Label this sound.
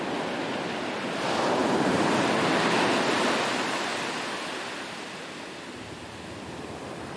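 ocean waves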